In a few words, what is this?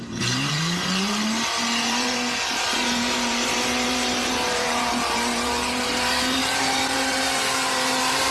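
dump truck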